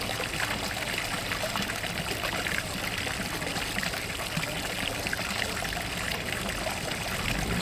Mosebacke Torg, The Foutain 5m
The Fountain 5m at Mosebacke Torg for World Listening Day.